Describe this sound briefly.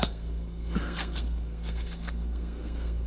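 Leather work gloves rustling and scuffing while handling and flexing a rubber RC truck tire, with scattered small clicks, over a steady low hum.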